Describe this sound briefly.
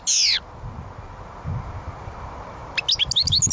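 European goldfinch singing: three bursts of rapid, high twittering notes.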